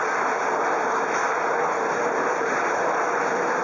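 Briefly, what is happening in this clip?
Airbus A330-300's Rolls-Royce Trent 700 jet engines running at taxi power, a steady loud rush of jet noise.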